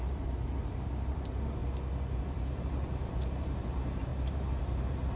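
Steady low drone of engine and road noise inside a semi-truck's cab at highway speed, with a few faint light ticks.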